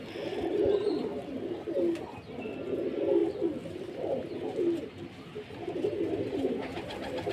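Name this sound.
pigeon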